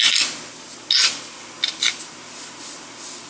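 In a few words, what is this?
adhesive tape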